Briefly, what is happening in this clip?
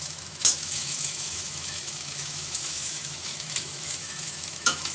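Jackfruit pieces sizzling in hot oil in a kadhai while a slotted metal spatula stirs them, with a few sharp scrapes of the spatula against the pan.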